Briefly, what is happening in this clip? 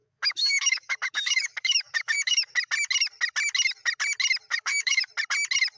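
Grey francolin calling: a single loud note.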